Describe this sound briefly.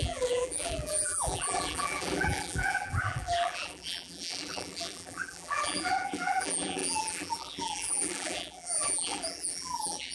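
Dogs whimpering and yipping during rough play, with occasional barks, coming in short bursts on and off.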